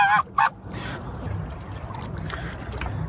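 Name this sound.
elephant seal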